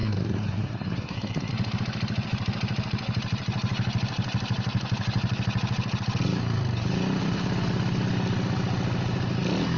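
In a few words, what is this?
motorcycle engine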